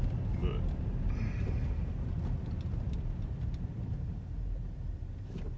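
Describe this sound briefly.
Car interior noise while driving slowly: a steady low rumble of engine and tyres, heard from inside the cabin.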